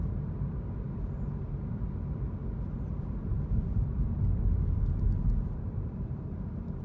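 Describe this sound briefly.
Cabin noise of a car driving on a city street.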